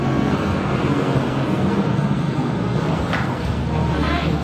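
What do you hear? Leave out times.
Steady background noise like passing road traffic.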